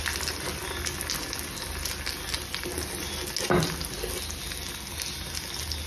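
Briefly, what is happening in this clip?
Spoonfuls of batter sizzling and crackling in hot oil in the cups of a paniyaram pan, with a few sharp clicks of a spoon against the pan.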